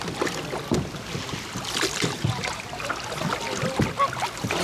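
Open canoes on the water: paddles dipping and splashing, with irregular sharp knocks of paddles against the hulls.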